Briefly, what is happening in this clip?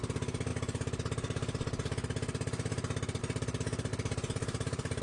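Motor of an outrigger boat (bangka) running steadily under way, a rapid even pulse with a strong low hum.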